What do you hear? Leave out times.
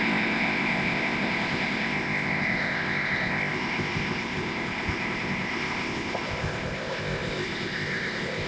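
Loud, steady buzzing drone of a mass of honeybees in and around an opened wall cavity, with a brief knock or two as the wall is worked.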